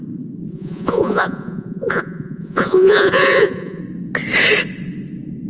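A man gasping and panting hard for breath: a handful of ragged gasps, the middle one carrying a wavering voiced groan, over a low steady background hum. The gasping is that of someone exhausted and shaken after nearly dying.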